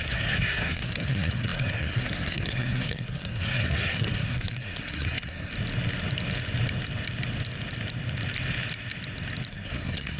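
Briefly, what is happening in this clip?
KTM Duke 390 single-cylinder engine running at highway cruising speed in the rain, mixed with wind rush and tyre hiss on the wet road.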